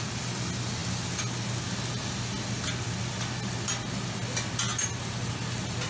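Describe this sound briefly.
Meat, shrimp and vegetables sizzling on a flat-top Mongolian barbecue griddle as the cook turns and chops them with metal spatulas.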